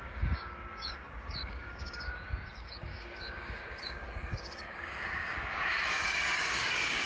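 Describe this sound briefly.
Model jet turbine (Jetcentral 90N) on an RC glider, its rushing whine fading as the plane flies off until only a faint distant whine is left.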